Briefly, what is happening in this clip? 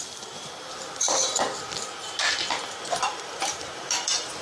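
Kitchen utensils clinking and knocking: small steel bowls, spoons and a metal tin being handled on the counter, a string of short sharp clinks.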